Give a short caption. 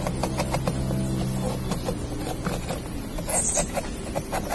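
A large knife blade scraping and shaving the bark off a fresh green shrub branch, in runs of quick, short scratchy strokes.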